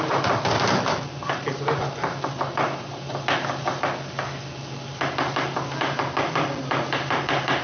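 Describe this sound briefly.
Knives chopping red onion on plastic cutting boards.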